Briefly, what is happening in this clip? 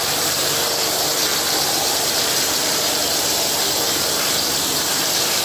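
Plaster spray gun blowing gypsum plaster onto a wall with a steady hiss of compressed air, over the continuous hum of the plastering machine's motor and compressor.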